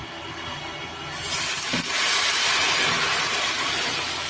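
A cup of water poured into a hot pan of fried spice paste and oil. About a second in it sets off a sudden loud hissing sizzle that slowly dies down.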